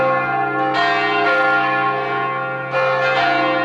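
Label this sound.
church bell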